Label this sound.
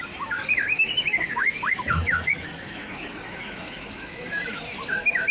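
songbird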